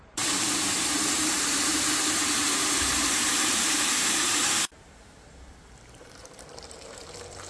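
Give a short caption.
Pressure washer running and spraying water onto the car.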